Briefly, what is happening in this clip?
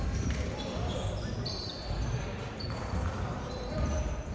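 Basketball game play on a hardwood court in a large hall: the ball bouncing amid players' shouts and calls, echoing.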